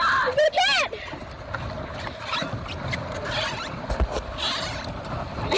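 Excited, high-pitched shouting or yelling in the first second and again near the end. Between the shouts is a steady rushing noise.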